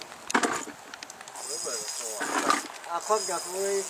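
A spinning reel's drag buzzing in bursts as a large grass carp pulls line against a hard-bent rod, with excited voices exclaiming.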